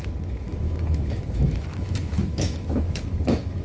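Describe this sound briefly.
Inside a moving bus: a steady low rumble of engine and road noise, the engine note drifting up and down as it drives, with a few sharp clicks or rattles scattered through.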